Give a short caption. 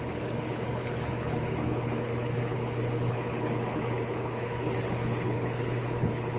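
Steady mechanical hum of a running appliance.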